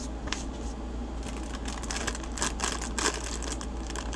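Printed plastic packaging crinkling as it is handled in the hands: a couple of sharp clicks at first, then a busy run of crackles from about one and a half seconds in.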